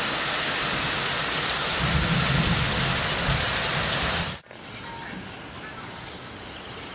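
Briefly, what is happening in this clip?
Steady heavy rain falling, with a few sharp drip ticks and two brief low rumbles.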